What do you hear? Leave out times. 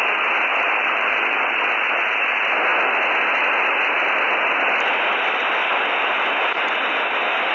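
Radio receiver audio from a software-defined radio tuned to the 27.100 MHz CB repeater channel.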